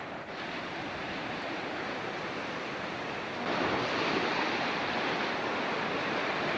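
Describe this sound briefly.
Ocean surf washing against the shore, mixed with wind buffeting the microphone.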